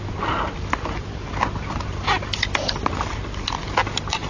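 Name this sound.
handling noise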